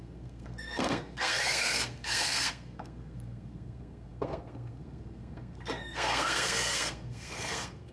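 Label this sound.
drill driver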